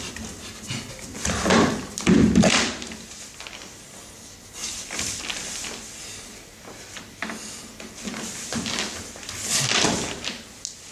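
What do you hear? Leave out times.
A performer's non-speech vocal sounds in irregular bursts.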